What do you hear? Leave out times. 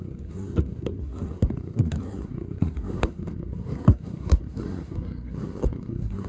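Black cat purring steadily right at the microphone, with frequent irregular soft clicks and knocks from its paws as it kneads.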